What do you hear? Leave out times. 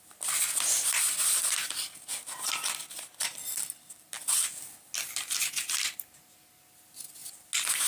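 Plastic jigsaw pieces being handled on a sheet of paper. Irregular clicks and clacks as pieces are set down and knock together, with stretches of paper rustling and scraping as they are slid into place.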